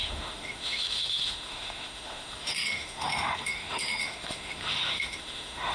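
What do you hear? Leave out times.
Akitas play-wrestling, giving short high whines and yelps.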